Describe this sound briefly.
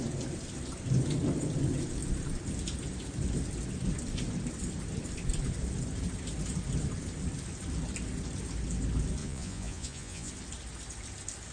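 Steady rain falling, with thunder rolling low beneath it.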